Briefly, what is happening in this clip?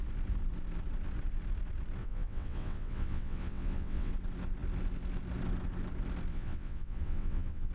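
Farm tractor's diesel engine running steadily under load as it pulls a plough through stubble, its engine note shifting a little now and then.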